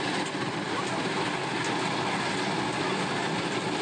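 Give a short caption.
Biomass sawdust burner firing, its flame jetting out of the outlet: a loud, steady rushing noise of combustion, with a few faint ticks.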